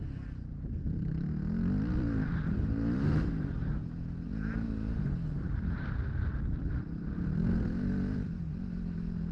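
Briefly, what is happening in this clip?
Dirt bike engine revving hard and easing off over and over.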